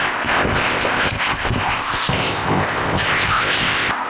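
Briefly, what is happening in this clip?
Ice hockey play heard from a goalie's helmet camera: a steady scraping hiss of skates on the ice and rink noise.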